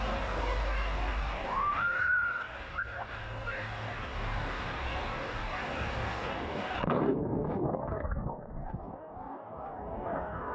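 Rushing and splashing water at a water-park slide, with a brief rising-and-falling high-pitched cry about two seconds in. At about seven seconds the sound turns suddenly muffled and duller.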